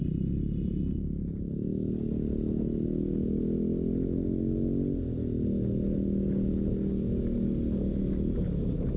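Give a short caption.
KTM 250 Duke's single-cylinder engine running under way at low speed, its note rising and falling with the throttle.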